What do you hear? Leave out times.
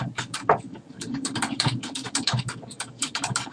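Computer keyboard typing.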